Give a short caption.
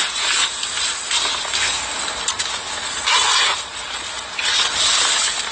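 Rustling and scraping of clothing against a police body-worn camera's microphone over a steady hiss, swelling and fading in irregular bursts as the wearer moves about inside a car.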